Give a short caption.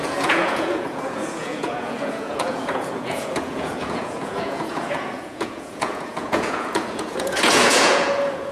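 Foosball table play: the ball and the players' figures knocking sharply against each other, the rods and the table walls in irregular bursts.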